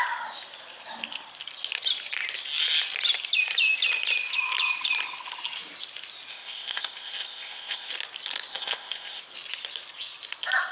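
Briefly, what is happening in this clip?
Kittens crunching dry cat kibble, many small crisp clicks throughout.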